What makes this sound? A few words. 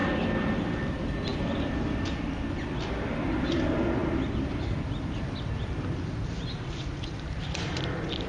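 outdoor ambience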